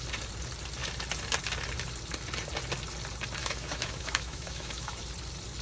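Salted mackerel fillets frying in olive oil in a frying pan on low heat: a steady sizzle broken by many irregular crackles and pops.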